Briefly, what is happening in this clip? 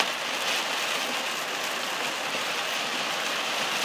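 Heavy rain beating on a moving car's windshield and roof, heard from inside the cabin, with steady road noise from the tyres on the flooded pavement. The sound stays even and unbroken throughout.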